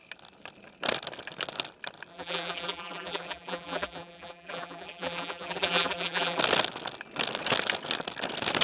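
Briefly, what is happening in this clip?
Specialized Stumpjumper mountain bike ridden fast over a dirt trail strewn with dry leaves, picked up by a camera mounted on its frame: tyres crunching through leaves and dirt, with the bike rattling and clicking over bumps. It swells louder in stretches.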